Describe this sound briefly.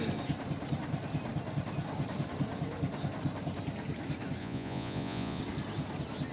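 Wooden river boat's engine chugging steadily under way, a rapid even beat of low pulses.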